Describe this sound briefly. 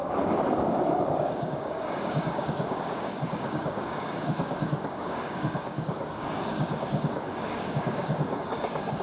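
Passenger train passing through at speed.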